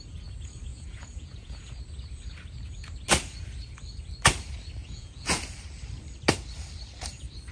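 Four sharp knocks about a second apart, with a fainter one just after, then rustling and scraping near the end.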